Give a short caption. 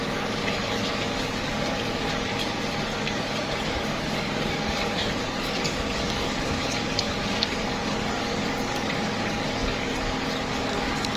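Slow, steady rain falling on tree leaves.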